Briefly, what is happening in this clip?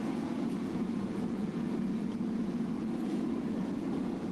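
A steady low rumble of background noise.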